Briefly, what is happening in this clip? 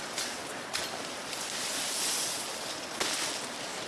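Tall grass stalks being cut and snapped by hand: a dozen or so sharp snaps at irregular intervals, with rustling of leaves between them.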